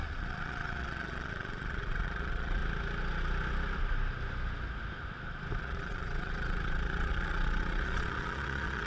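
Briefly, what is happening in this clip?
Go-kart engine running continuously as the kart laps an indoor track, heard from an onboard camera.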